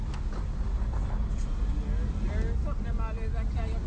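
Inside a car driving up a rough, broken hill road: a steady low rumble of the engine and tyres.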